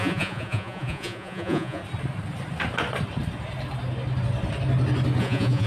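A steady low engine-like hum that swells louder near the end, with a few sharp clicks and taps from hands handling a small circuit board.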